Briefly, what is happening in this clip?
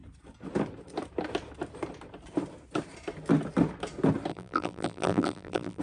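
Hard plastic clicking, knocking and creaking in quick irregular strokes as a mower's plastic top cover is tugged and worked, still held down by its clips.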